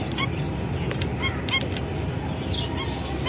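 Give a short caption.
Jumbo zebra finches calling in a wire cage.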